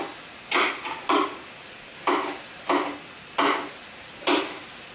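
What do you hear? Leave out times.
Knives chopping bell peppers.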